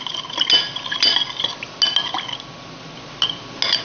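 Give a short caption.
Metal spoon stirring bouillon paste into hot water in a small glass bowl: a run of light, irregular clinks against the glass, each with a short ring.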